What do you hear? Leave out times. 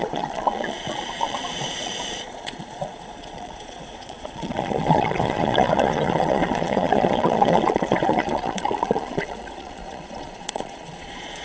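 Scuba diver breathing through a regulator underwater. Each breath is a higher hiss on the inhale.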